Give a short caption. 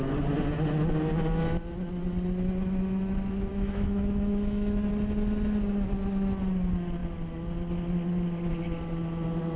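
Racing kart engine heard onboard.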